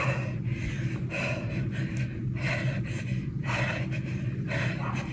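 A woman breathing hard from exertion during skater jumps, with sharp gasping breaths about twice a second. A steady low hum runs underneath.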